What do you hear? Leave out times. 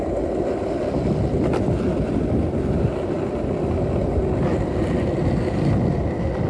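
Skateboard wheels rolling steadily over asphalt, a continuous rumbling roar with a thin steady whine above it and a few sharp clicks from bumps in the road surface.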